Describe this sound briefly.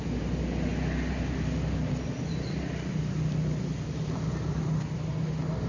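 Steady low rumble of a nearby vehicle engine and road traffic.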